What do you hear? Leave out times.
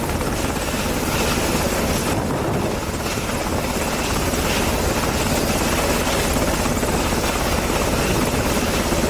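Sikorsky MH-60T Jayhawk helicopter hovering close overhead, its rotor and twin turboshaft engines running loud and steady.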